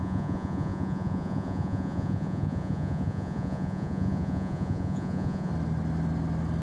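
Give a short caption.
CH701 STOL ultralight's engine and propeller running steadily at one constant pitch, heard from inside the cockpit.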